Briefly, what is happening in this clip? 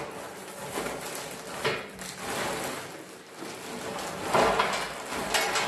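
Lava rocks poured from plastic bags into the steel burner pan of a propane fire pit table, clattering and rattling against the metal and each other in a dense stream, with the plastic bag crinkling.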